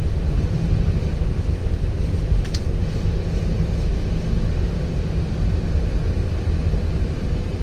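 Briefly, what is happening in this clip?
Boeing 737-800 flight-deck noise during the takeoff roll: the CFM56 engines at takeoff thrust and the wheels on the runway, a loud steady rumble with a steady low hum.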